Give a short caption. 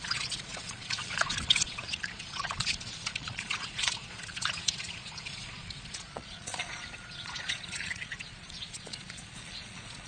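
Hands squeezing and sloshing cubed raw beef heart in a metal bowl of water.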